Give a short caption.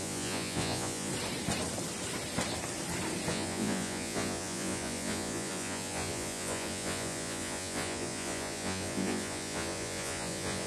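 Miehle Roland Parva single-colour sheet-fed offset press running while it feeds and prints cardstock sheets: a steady mechanical clatter of rapid, even clicks over a constant hiss.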